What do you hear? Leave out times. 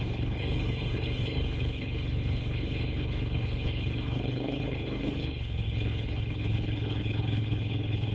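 Honda NC750X's 745 cc parallel-twin engine running as the motorcycle is ridden off-road, heard loud from on board. The engine note eases off and picks up again several times as the throttle is closed and reopened.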